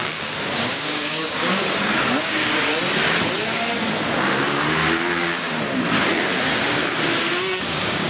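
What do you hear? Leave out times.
Several motocross dirt bike engines revving hard and dropping back as riders accelerate, jump and corner around the track.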